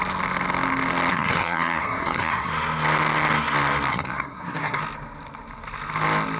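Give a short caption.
A dirt-track race car's engine heard from on board, revving up and down through the gears over a haze of wind and tyre noise.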